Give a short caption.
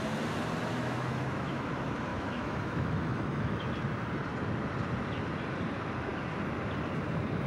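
City street traffic at an intersection: a steady rumble and hiss of vehicles.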